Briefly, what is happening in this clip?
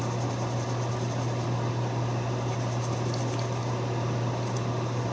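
Steady low hum with an even hiss over it.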